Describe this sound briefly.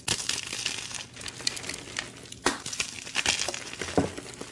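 Dyed gym chalk blocks crushed and crumbled in the hands: an irregular run of dry crunches and crackles with sharper snaps as chunks break apart.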